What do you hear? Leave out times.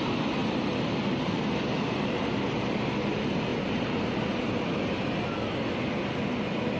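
Indian Railways WAP-7 electric locomotive and its rake of LHB coaches passing close by as the train pulls out.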